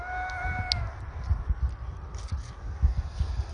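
A faint, high, thin squeaky call held steady for about a second, ending near a small click, followed by faint low rustling.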